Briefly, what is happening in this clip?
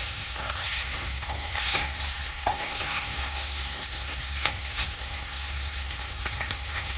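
Raw chicken and potato pieces sizzling in a hot, dry kadhai with no oil while a metal spoon stirs them: a steady hiss with scattered scrapes and taps of the spoon against the pan.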